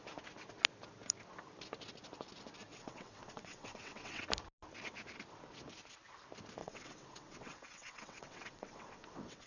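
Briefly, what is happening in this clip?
Black marker pen writing on paper: faint, continuous scratching of the felt tip in many short strokes.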